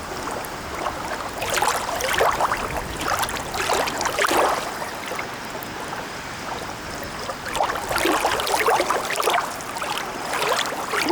Montargil, Ponte de Sor Municipality, Portugal - pond and fliyng birds
small pond, water rustling, flyby birds and crickets, Foros do Mocho, Montargil, mono, rode NTG3 shotgun, Fostex FR2 LE